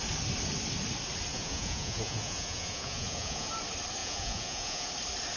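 Ground-level plaza fountain jets spraying and splashing onto paving: a steady hiss of water with an irregular low rumble underneath.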